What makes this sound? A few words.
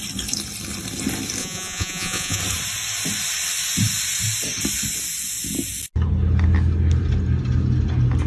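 fizzing liquid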